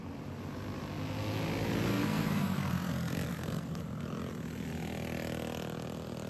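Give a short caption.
Engines of several racing go-karts running around the track.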